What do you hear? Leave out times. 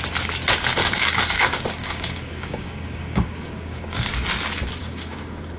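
A foil trading-card pack wrapper crinkling as it is pulled open and the cards slid out.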